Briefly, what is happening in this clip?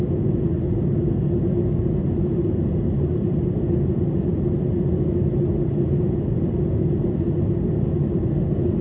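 Steady cabin drone of a Boeing 737-800 in flight, heard from a window seat over the wing: the CFM56-7B turbofan engines and the rush of air over the fuselage make a deep, even noise with a steady hum running through it.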